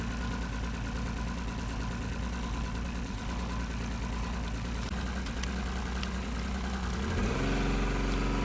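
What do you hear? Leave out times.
Boat outboard motor running steadily.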